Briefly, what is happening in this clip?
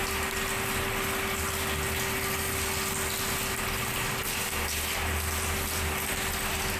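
Handheld shower sprayer running steadily, water spraying through a person's hair and splashing into a salon shampoo basin as the shampoo is rinsed out.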